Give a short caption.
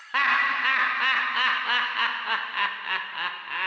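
A high-pitched laugh.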